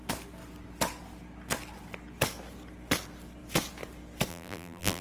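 About eight sharp taps, evenly spaced at a bit more than one a second: a small container being tapped to shake a little more of its contents into a tub of fluffy slime.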